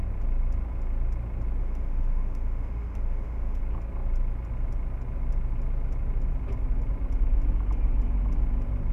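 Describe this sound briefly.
Car engine idling, heard from inside the cabin as a steady low rumble.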